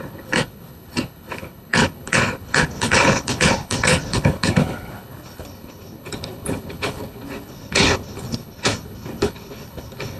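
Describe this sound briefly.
Metal hinge fittings and pine boards of a wooden laptop stand being handled and adjusted by hand: scattered small clicks and knocks.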